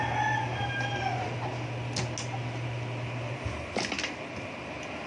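Light clicks of fingers and small parts on an iPhone display assembly's metal back plate, in two quick pairs, over a steady low hum. A drawn-out pitched call sounds in the first second and a half.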